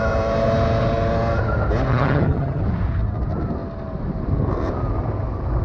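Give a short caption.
Rieju MRX dirt bike's engine running at steady cruising revs.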